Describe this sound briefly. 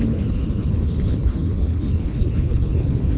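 Outdoor ambience at a creek: a steady high insect trill over an even low rumble, with a few faint short chirps.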